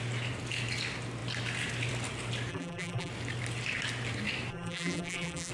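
Steady low hum with scattered faint clicks and rustles, from the communion bread and plate being handled at the table.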